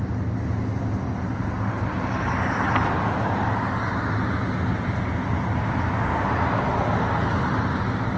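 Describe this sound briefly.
Road traffic noise.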